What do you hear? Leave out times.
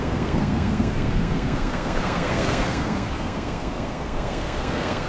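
Sea waves and wind in a continuous rush that swells and eases a few times.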